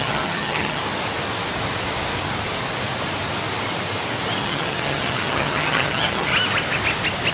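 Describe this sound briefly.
Outdoor ambience in a palm garden: wind rumbling on the microphone in a few gusts, birds chirping now and then, and a steady high-pitched hiss underneath.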